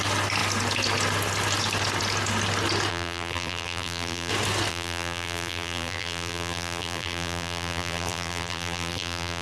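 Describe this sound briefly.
Batter-coated cauliflower pakoras deep-frying in hot oil in a kadai: a steady sizzle thick with small crackling pops. A low steady hum runs underneath.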